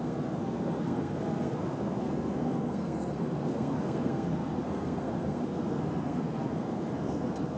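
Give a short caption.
Airbus A319 cabin noise heard from a window seat over the wing in flight: the steady, even roar of the engines and airflow, with no change in pitch or level.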